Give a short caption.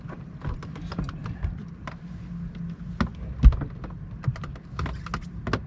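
Scattered, irregular sharp clicks and taps.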